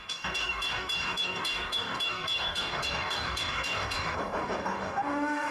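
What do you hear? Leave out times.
Steam locomotive working toward the listener.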